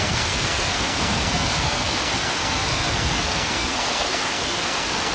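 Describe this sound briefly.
Waterfall rushing and splashing down onto rocks: a steady, even roar of falling water.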